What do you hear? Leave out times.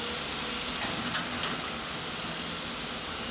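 Heavy diesel construction machinery running steadily.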